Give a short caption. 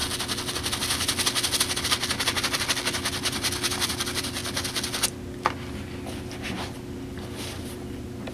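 A shoe-cleaning brush scrubs the sudsy heel of an Air Jordan 4 sneaker in rapid back-and-forth strokes, a continuous scratchy rasp.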